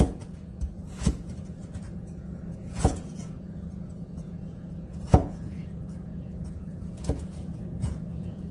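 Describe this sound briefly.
Cleaver-style kitchen knife chopping carrots on a wooden cutting board: about ten single sharp knocks of the blade on the wood, unevenly spaced.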